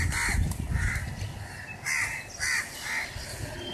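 Crows cawing repeatedly: about six short caws spread through the few seconds.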